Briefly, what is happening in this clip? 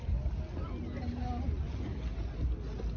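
Wind buffeting the microphone, a steady low rumble, with faint voices of people talking in the background.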